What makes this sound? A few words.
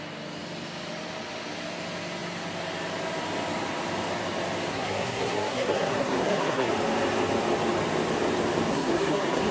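grinding machine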